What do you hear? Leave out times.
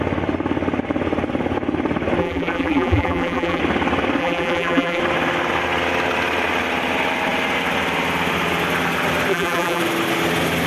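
Sikorsky UH-60L Black Hawk helicopter, with twin General Electric T700 turboshaft engines, flying in and coming low overhead: a fast rotor beat with turbine whine.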